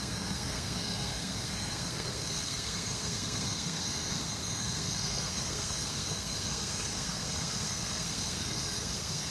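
Steady background noise: a low hum under a steady high hiss, with no distinct sounds standing out.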